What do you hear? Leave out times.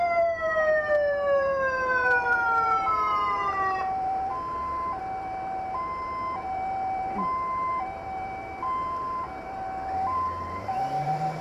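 Emergency sirens. One starts at the outset with a quick rise.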